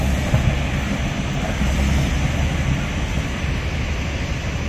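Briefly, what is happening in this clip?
Komatsu D155A bulldozer's diesel engine running with a steady deep drone.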